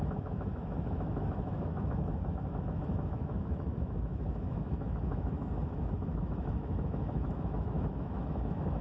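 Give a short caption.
Steady road and engine noise of a car driving on a freeway, heard from inside the car, with no changes in level.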